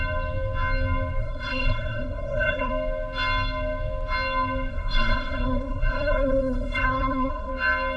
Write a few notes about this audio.
Outside the church of Hoscheid nearby the bell tower. The noon bells on a warm but windy summer day. Hoscheid, Kirche, Glocken, Außerhalb der Kirche von Hoscheid nahe beim Glockenturm. Die Mittagsglocke an einem warmen aber windigen Sommertag. Hoscheid, église, cloches, Dehors, à proximité du clocher de l’église de Hoscheid. Le carillon de midi, un soir d’été chaud mais venteux. Project - Klangraum Our - topographic field recordings, sound objects and social ambiences